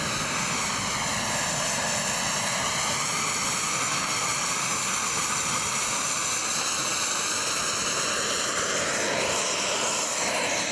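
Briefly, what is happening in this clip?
Engines of two radio-controlled model jets whining steadily as the jets hover and move low overhead.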